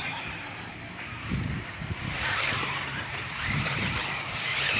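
Electric 4WD off-road RC buggies racing, their electric motors whining and rising and falling in pitch as they speed up and slow down.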